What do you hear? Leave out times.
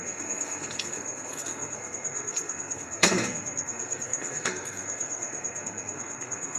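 Wet cheese curd squeezed by hand over a pot of whey.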